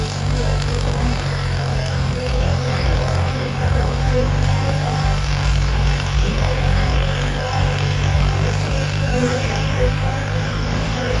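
Tractor diesel engine running steadily at high revs under load, with a low, even drone.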